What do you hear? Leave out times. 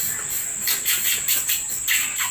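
A string of short, sharp sucking slurps as cooked freshwater snails in coconut milk are sucked out of their shells, over the steady high trill of crickets.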